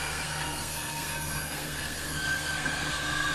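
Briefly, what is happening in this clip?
Benchtop table saw running and ripping waste wood off a glued-up pine paddle blank.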